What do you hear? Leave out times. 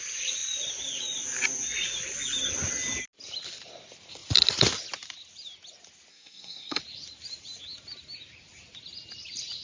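Outdoor garden ambience: birds chirping over a steady high-pitched whine, with a few sharp clicks and knocks from the plants and fruit being handled.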